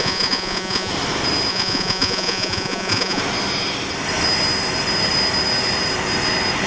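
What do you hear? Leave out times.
Aircraft jet turbine running.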